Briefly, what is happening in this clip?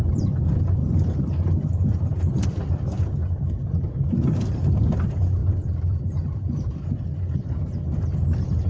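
Low, steady rumble of a car driving slowly, heard from inside the cabin: engine and tyre noise on an uneven dirt road.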